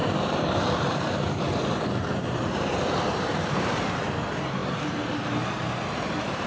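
Handheld torch flame running with a steady roaring hiss, swept over freshly poured epoxy resin to pop air bubbles in the surface.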